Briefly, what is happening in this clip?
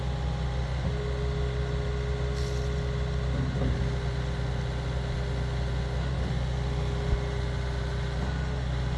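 John Deere 314G skid steer's Yanmar 2.0 L four-cylinder turbo diesel running steadily, with an on-and-off whine as the loader arms are worked and a few sharp clunks.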